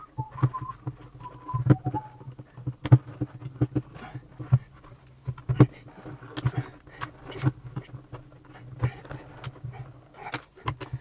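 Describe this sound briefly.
Clicks and knocks of a Hantek 2D72 handheld oscilloscope's plastic case being handled, its buttons pressed and the case opened, over a steady low hum. Short high chirps come now and then, a few at a time.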